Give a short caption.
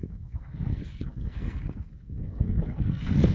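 Wind buffeting the microphone.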